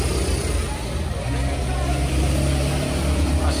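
A motor vehicle's engine running nearby: a deep, steady rumble that swells a little in the middle.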